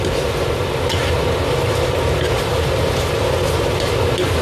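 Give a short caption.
Spatula stirring tteokbokki in a frying pan of simmering sauce.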